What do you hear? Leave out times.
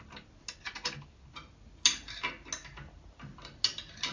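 Irregular metallic clicks and taps of a 17 mm spanner being fitted onto and turned on the bolts of an exercise bike's front stabiliser, as the bolts are tightened.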